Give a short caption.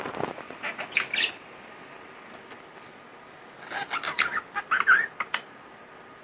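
Grey budgerigar chattering and chirping in short bursts separated by brief pauses, with a few sharp clicks mixed in.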